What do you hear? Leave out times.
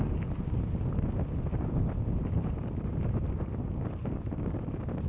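Wind buffeting the microphone of a camera riding along on a mountain bike.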